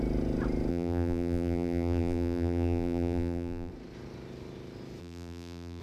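An engine running steadily with a low, even hum, fading down about three and a half seconds in.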